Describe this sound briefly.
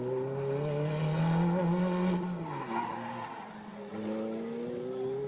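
Sports car engine accelerating hard.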